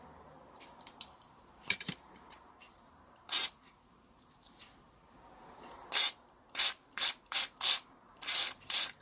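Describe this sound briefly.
Short hissing bursts from an aerosol spray can cleaning a small gas brush-cutter carburetor part, about fifteen quick sprays in clusters to clear built-up brown deposits. Light clicks of small metal parts being handled fall between the sprays.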